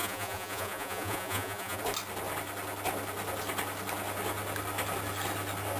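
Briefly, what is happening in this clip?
Predom Polar Westa 85 front-loading washing machine tumbling wet laundry in its Bio wash.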